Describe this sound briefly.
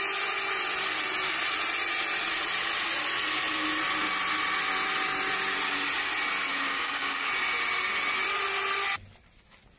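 Two-handled electric chainsaw running and cutting through a log: a steady loud whine and hiss from the motor and chain.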